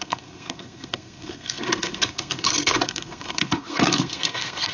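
A cube's packaging box being worked open by hand: crinkling and small clicks, sparse at first and busier after about two seconds, with a sharp crack about four seconds in.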